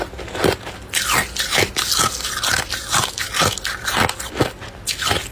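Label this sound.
ice chewing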